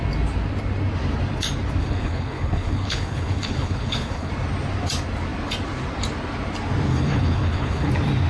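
A person chewing crisp, unripe green mango, with a few sharp, scattered clicks and crunches, about six in all, over a steady low rumble.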